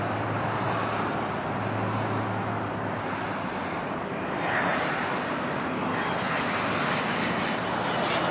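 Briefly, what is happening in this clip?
Hawker Beechcraft 400XP business jet on landing approach, its twin turbofans making a steady jet noise.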